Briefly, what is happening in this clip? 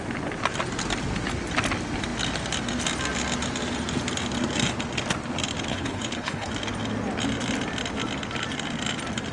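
A loaded folding wagon's wheels rolling over pavement: a steady rumble with frequent small rattles and clicks.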